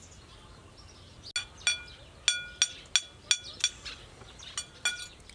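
Metal spoon clinking against a dish in a run of sharp ringing taps, about three a second, starting about one and a half seconds in, with two more taps near the end.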